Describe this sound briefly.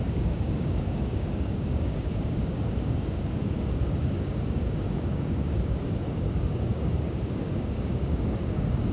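Water pouring through a dam's open spillway, heard from above as a steady, loud, unbroken rush with a deep low rumble.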